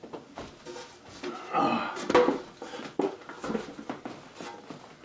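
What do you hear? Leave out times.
Fibreglass shell chair being lifted and moved about, giving irregular knocks, bumps and scrapes.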